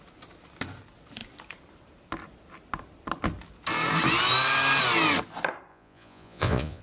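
Cordless drill-driver running for about a second and a half, its whine rising and then falling, as it drives a small wood screw part-way into the wooden stretcher bar of a canvas frame. Before it come light clicks and taps of a folding ruler being handled on the frame, and a single knock follows near the end.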